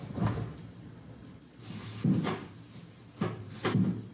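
A few short household knocks and bangs, four in all, the loudest about two and three and a half seconds in.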